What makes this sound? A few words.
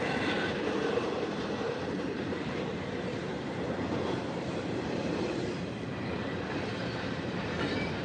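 freight train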